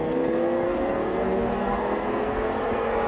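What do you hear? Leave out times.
Audi R8's 5.2-litre V10 heard from inside the cabin while lapping a track.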